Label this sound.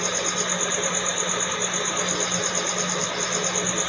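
motor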